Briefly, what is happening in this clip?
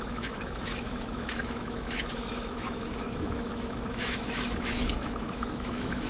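Wheat dough being kneaded by hand: irregular wet squelching and clicking.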